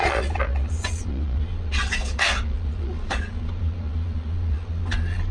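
Metal spoon clinking and scraping against a cooking pot and metal plates as rice is dished out, several separate clinks, over a steady low hum that cuts off abruptly near the end.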